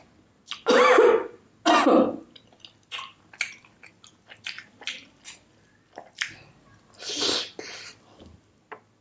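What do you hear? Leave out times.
A woman coughing while eating spicy chicken.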